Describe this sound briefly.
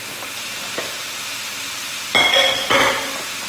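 Cauliflower rice sizzling in a pan on a gas stove as it is cooked down dry.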